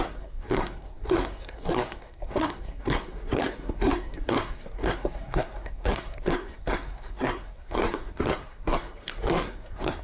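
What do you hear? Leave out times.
Ice blocks coated in matcha powder being bitten and chewed.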